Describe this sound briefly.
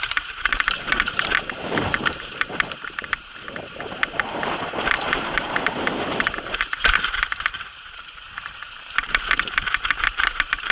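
Downhill mountain bike clattering over a rocky trail: a dense, uneven rattle of clicks from the chain and frame as the tyres hit stones.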